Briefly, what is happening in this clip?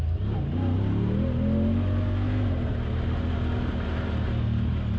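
Off-road vehicle's engine running under way.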